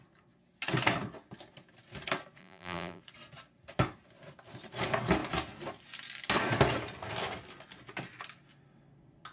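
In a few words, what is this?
power drill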